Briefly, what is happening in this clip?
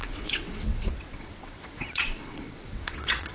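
Close-miked eating: chewing and biting ice cream with crunchy chocolate and wafer topping, full of irregular sharp wet mouth clicks and small crunches.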